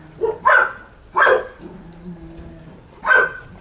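A dog barking: a few short, separate barks, two close together near the start, one about one and a half seconds in, and one more past three seconds.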